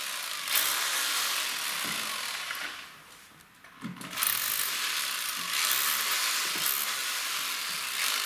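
Power drill with a masonry bit chipping into plaster to free an old electrical wire from the wall, a steady rattling grind. It stops for about a second and a half midway, then starts again.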